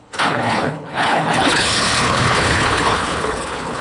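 Massey-Harris tractor engine catching on starting fluid about a third of a second in and running, steady for a couple of seconds, then easing off toward the end as it begins to die. It runs only while the starting fluid lasts, which the owner thinks could mean a carburetor problem.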